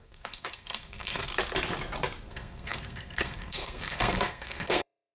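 Scissors snipping through clear plastic blister packaging, the plastic crinkling and clicking irregularly, with the sharpest snips near the end. The sound cuts off abruptly about four and a half seconds in.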